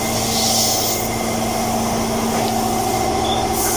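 An engine idling steadily, a constant low hum with a few held tones. A short hiss is heard about half a second in.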